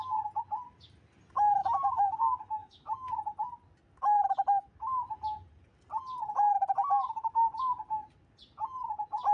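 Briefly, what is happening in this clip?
Zebra dove (perkutut) cooing.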